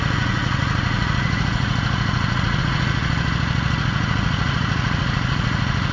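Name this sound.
motorcycle engine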